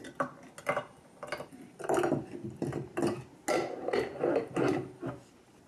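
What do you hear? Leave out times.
A wooden spatula stirring and scraping strawberries in a glass bowl, with repeated clinks and knocks of glassware and dishes.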